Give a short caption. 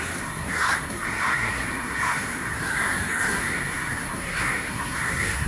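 A dense chorus of many birds calling at once, the calls overlapping without a break.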